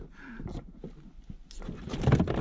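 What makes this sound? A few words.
knocking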